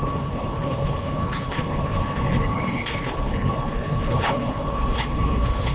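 Arc welder's electrode being struck on a steel grille: about five brief crackles of the arc, a second or so apart, each catching only for a moment rather than running as a steady bead.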